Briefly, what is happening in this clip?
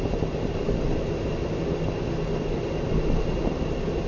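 Steady road noise of a car driving on an expressway: continuous tyre and engine rumble with a faint steady high tone.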